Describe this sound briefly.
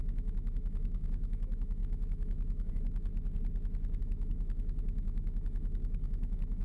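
Vehicle engine idling steadily with a low, even hum while the vehicle stands still.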